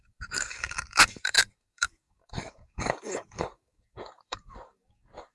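A person chewing pieces of peeled raw sugarcane, with irregular crunching bursts; the loudest comes about a second in.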